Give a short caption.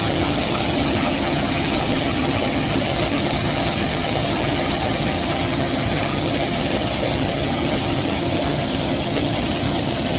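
Waterfall: a steady rush of falling water.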